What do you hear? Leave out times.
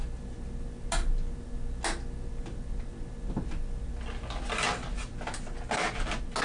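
Sharp plastic clicks and handling noise as RAM memory modules are handled and pressed into a desktop PC's motherboard slots.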